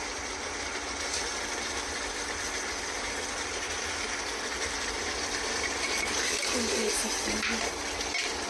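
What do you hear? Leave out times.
Mutton frying in oil in a pot with a steady sizzle.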